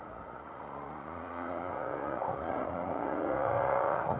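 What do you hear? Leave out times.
MV Agusta Brutale 800 Rosso's three-cylinder engine accelerating.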